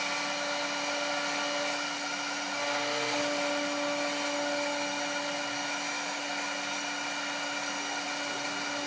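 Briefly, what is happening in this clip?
Metal lathe running, spinning a long steel shaft held between the chuck and a tailstock centre.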